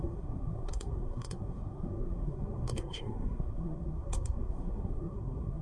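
Computer mouse clicked five times, each click a quick press-and-release pair, over a steady low background hum.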